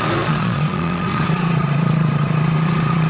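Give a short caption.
An engine running loudly and continuously.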